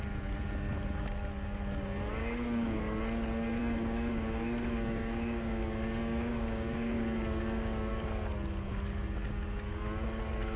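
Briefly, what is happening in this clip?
Snowmobile engine running at steady cruising speed.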